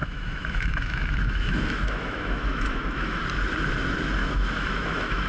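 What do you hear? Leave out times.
Steady wind buffeting the helmet camera's microphone under an open parachute canopy: a low, rumbling rush with a hiss above it.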